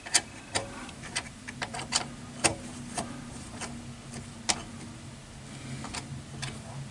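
Irregular light clicks and taps, about a dozen, from hands handling the wire connections on a drum reversing switch, over a faint low steady hum.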